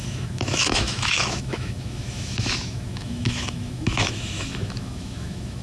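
Scattered short clicks and crunchy taps, about seven in all, with a close pair a little past three and a half seconds in, over a low steady hum.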